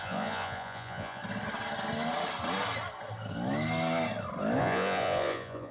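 KTM enduro motorcycle engine being revved in repeated throttle blips, its pitch rising and falling, with the strongest revs about two-thirds of the way through.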